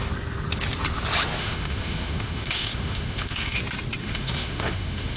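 Short rasping and scraping noises with scattered light clicks, from ice-fishing tackle being handled while a fish is brought up through the hole.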